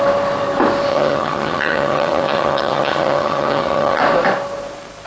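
Kitchen work sounds: irregular knocks and clinks of utensils and pans on a worktop, over a steady hum that fades out near the end.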